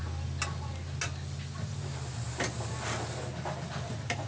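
Metal parts of a Rock-Ola 443 jukebox mechanism clicking irregularly as its pinned selector wheel is turned by hand, tooth by tooth, about half a dozen clicks, the sharpest about a second in, over a steady low hum.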